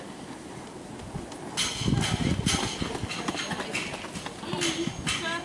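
Pony's hooves on a sand arena at a trot, the hoofbeats starting about one and a half seconds in and growing louder as it passes close by. Voices can be heard faintly near the end.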